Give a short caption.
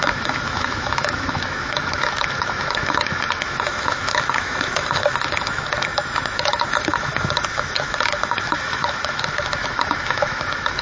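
Heavy rain: raindrops striking the camera close to the microphone in many irregular sharp taps, over a steady hiss of rain and a wet road.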